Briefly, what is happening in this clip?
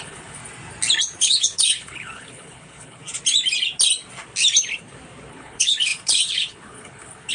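Rosy-faced lovebirds calling.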